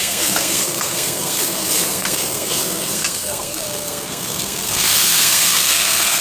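Vegetables sizzling as they are stir-fried in a wok, with a metal ladle clicking and scraping against the wok several times. About four and a half seconds in, water poured into the hot wok sets off a louder, steady hiss of steam.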